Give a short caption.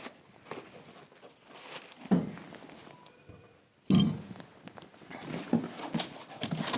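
Hands handling cardboard packaging and telescope mount parts: scattered rustling and soft knocks.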